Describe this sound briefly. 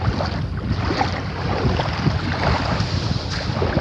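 Small waves washing onto a shore with wind on the microphone.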